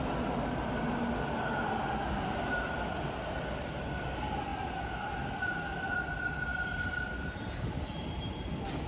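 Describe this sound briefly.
Bombardier T1 subway train moving along the station track: a steady rumble of wheels and running gear.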